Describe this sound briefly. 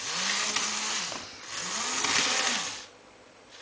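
Small electric motor of a model train locomotive whining in about eight bursts under PWM speed control, its pitch rising as it speeds up and falling as it slows, with a hiss from the running gear.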